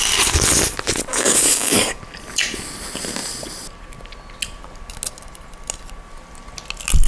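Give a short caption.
Close-miked ASMR eating.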